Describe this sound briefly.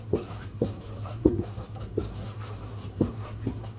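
Writing by hand: the short, irregular taps and scratches of a writing tool on a writing surface, about ten strokes, over a steady low hum.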